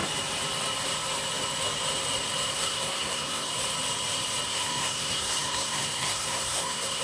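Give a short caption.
Sawmill band saw ripping a fresh wattle log lengthwise: a loud, steady whine and rasp of the blade cutting through the wood.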